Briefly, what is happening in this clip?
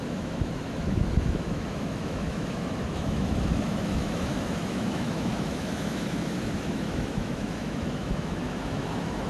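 Sea waves breaking and washing over rocks along a rocky shore: a steady rush of surf.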